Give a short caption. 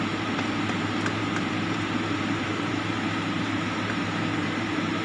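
Minced garlic frying in oil in a wok.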